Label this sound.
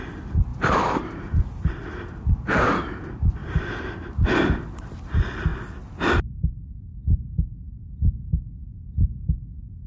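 breathing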